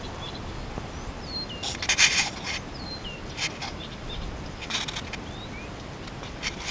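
Small birds calling in short, falling chirps throughout, with a few brief rustles, the loudest about two seconds in.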